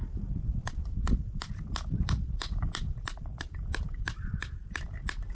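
A run of sharp, evenly spaced clicks or taps, about three a second, starting about a second in, over a steady low rumble.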